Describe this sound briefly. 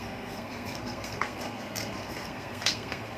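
Scissors cutting open a chip packet: a few faint snips and crinkles.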